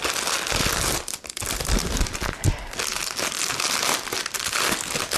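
Clear plastic bag around a cross-stitch kit crinkling as it is handled and turned over, with a few dull bumps of the package in the first half.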